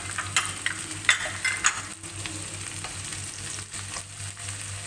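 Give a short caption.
Chopped garlic, shallots and onion sizzling in hot oil in a ceramic nonstick frying pan. A wooden spatula stirs them, scraping and tapping against the pan in scattered clicks.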